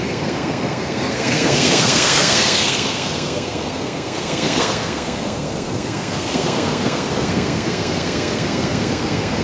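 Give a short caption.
Ocean surf breaking and washing over shallow water on a sandy beach, a steady wash of noise.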